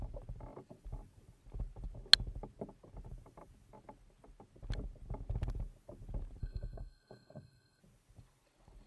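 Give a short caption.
Kayak paddle blades splashing in and out of the water in repeated strokes, with water washing past the hull and low gusts of wind on the boat-mounted microphone.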